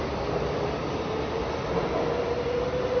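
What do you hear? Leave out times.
Taipei Metro train's electric traction motors whining on the platform over a steady rumble.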